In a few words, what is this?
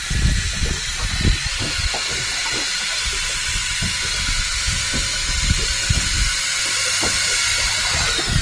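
wind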